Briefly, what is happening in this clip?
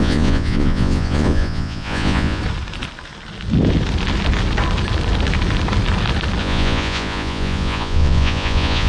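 Bicycle tyres crunching and crackling over a gravel rail trail while riding, with wind rumbling on the action camera's microphone.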